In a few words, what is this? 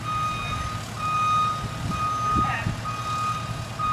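backup alarm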